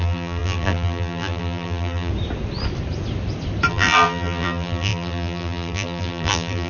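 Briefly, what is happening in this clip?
Sharp, irregular clicks of garden shears snipping hydrangea stems into cuttings.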